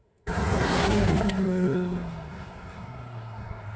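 Cupra Ateca 2.0 TSI's turbocharged four-cylinder with an Akrapovič exhaust, heard from outside the car as it accelerates hard away, then lifts off. The engine note falls and fades as the car goes off on the overrun, the moment when the exhaust is meant to pop, though any pops are faint.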